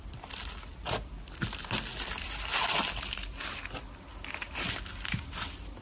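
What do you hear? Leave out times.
Hands poking and squeezing slime studded with small beads.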